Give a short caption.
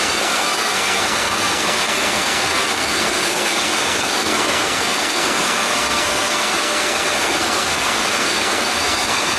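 Many robot vacuum cleaners running at once, a steady whirring of motors and suction with a few faint whines mixed in.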